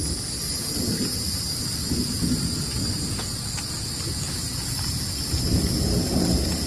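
Distant thunder rumbling low and long, swelling about five seconds in, over a steady high-pitched whine.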